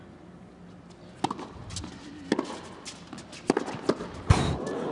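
Tennis rally: a string of sharp pops as the ball is struck by rackets and bounces on the court, the loudest hit about three-quarters of the way in. Crowd noise swells near the end as the point finishes.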